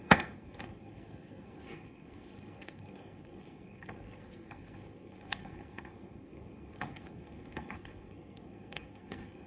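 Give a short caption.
Clear plastic sticker packaging crinkling and rustling in the hands in short bouts.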